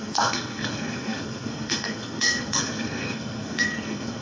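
A stirring utensil clinking against a clear glass mixing bowl as a runny glue-and-water slime mixture is stirred: about six irregular, sharp clinks with a brief ring.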